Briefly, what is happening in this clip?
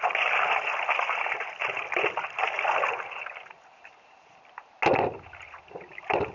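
Stand-up paddle strokes: the blade dipping and pulling through river water, sloshing and splashing in runs with quieter gaps between.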